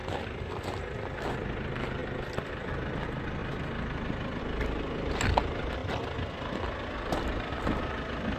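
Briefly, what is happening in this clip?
2009 Hyundai Santa Fe CM's 2.2-litre diesel engine idling steadily.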